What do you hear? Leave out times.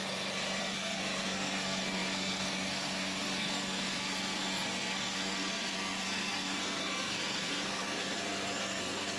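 Wood-Mizer LT70 bandsaw mill running steadily.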